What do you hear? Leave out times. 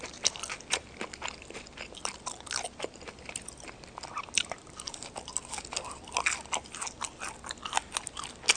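A person eating a cheeseburger and French fries, close-miked for ASMR: biting, crunching and chewing, with many irregular crisp crackles throughout.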